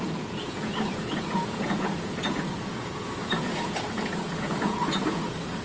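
Small pet rodents moving about a plastic cage: faint scattered clicks and patter with short high chirps, over a low steady hum.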